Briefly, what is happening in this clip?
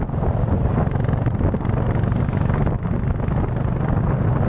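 Wind buffeting the microphone of a camera on a moving vehicle, with a steady low rumble underneath.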